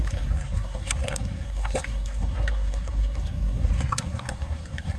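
Small river waves lapping and splashing against riprap boulders, with many little trickles and splashes, over a low rumble that gets louder shortly before the end.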